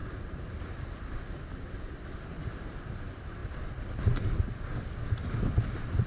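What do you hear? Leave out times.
Wind buffeting the microphone of a handlebar-mounted camera on a fat-tire e-bike riding along a packed snow trail: a steady, uneven low rumble with no voice.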